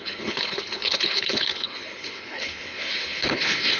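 Scattered clicks and knocks, the loudest a single sharp knock about three seconds in, over faint background voices.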